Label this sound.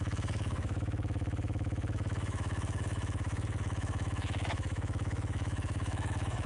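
motorcycle engine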